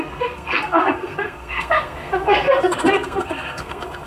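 Women laughing in short, uneven bursts, loudest a little past halfway.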